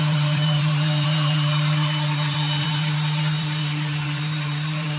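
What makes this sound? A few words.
orbital sander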